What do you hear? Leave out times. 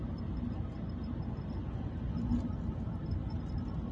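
Steady low rumble of a car driving along a road, engine and tyre noise heard from inside the cabin.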